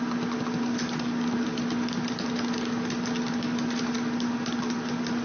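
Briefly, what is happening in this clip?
Typing on a computer keyboard: a continuous, irregular patter of key clicks, with a few louder keystrokes standing out. A steady low hum runs underneath.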